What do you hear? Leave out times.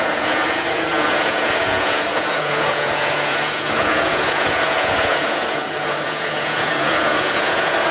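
Overhead spindle router running and cutting along the face of a Kashmir willow cricket bat blade: a steady motor tone under a continuous rasp of wood being shaved away.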